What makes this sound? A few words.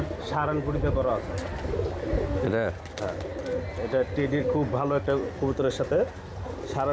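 pigeon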